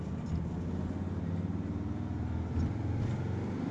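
Car engine running steadily with road noise, heard from inside the cabin while driving.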